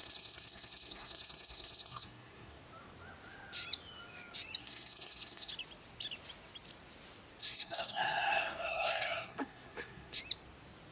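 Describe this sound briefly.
Male olive-backed sunbird (sogon) singing in its cage.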